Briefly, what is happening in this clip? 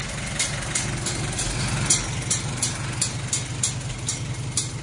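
1941 Farmall M's four-cylinder engine idling steadily.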